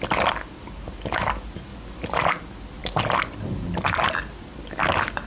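A person gulping water from a glass, close to the microphone: a swallow about once a second, six or so in a row.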